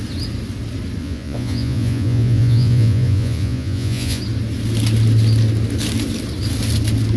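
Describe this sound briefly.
Hands rustling and scraping through dry leaf litter and grass, over a steady low hum.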